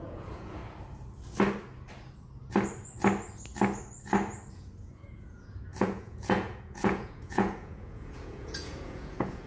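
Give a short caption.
Cleaver chopping shallots on a wooden chopping block: a run of about nine sharp knocks.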